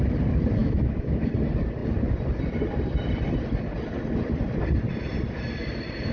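Class 37 diesel locomotive and its train pulling away with a steady heavy engine rumble, and a knock or two from the wheels on the track. From about halfway in, the wheels begin squealing in high tones that grow stronger near the end.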